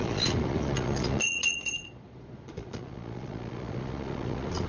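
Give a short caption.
Steel jaw puller and tools clinking and clanking against the motor rotor's shaft.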